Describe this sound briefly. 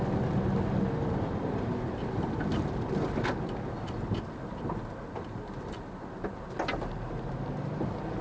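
Car driving slowly over a rough, rutted dirt track: steady engine hum under tyre and road noise.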